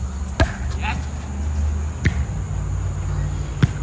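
A volleyball being hit three times, about a second and a half apart, each a sharp smack, over a low rumble.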